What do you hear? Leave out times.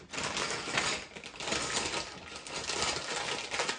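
Small plastic Lego pieces clicking and clattering as they are handled and sorted, a dense run of rapid little clicks with a couple of short pauses.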